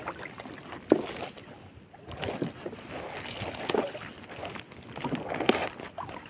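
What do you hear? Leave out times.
Hands working a nylon gill net to free a dead rohu fish from the mesh: irregular rustling, tugging and handling noises.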